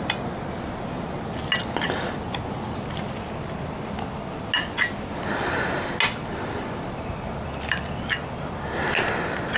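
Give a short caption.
Metal spoon clinking against a ceramic bowl as scrambled eggs are scooped and scraped out: scattered light, sharp clicks with a few short soft scrapes between, all faint.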